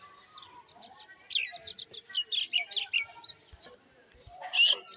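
Small birds chirping: a quick run of short, high chirps, followed near the end by one sharp click-like noise, the loudest sound here.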